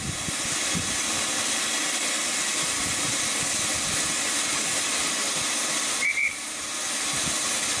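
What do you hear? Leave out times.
Steam hissing steadily and loudly from the standing Schools Class steam locomotive No. 925 Cheltenham. The hiss breaks off briefly.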